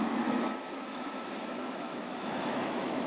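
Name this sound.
train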